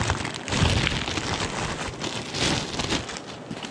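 Plastic packaging crinkling and rustling as hands unwrap a plastic-wrapped part, a dense irregular crackle that eases off near the end.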